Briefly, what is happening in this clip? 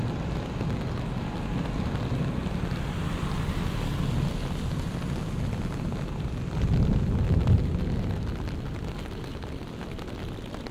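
Rain falling on wet pavement.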